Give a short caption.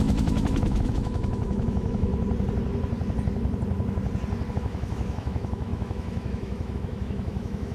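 Military helicopter's rotor chopping in a fast, steady beat.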